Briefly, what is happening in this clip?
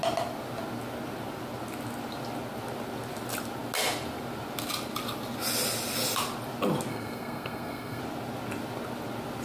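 King crab leg shell being cracked and pulled apart by hand: a few sharp cracks and snaps with small clicks of shell between them.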